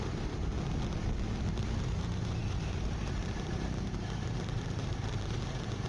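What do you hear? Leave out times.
Motorbike riding through city traffic.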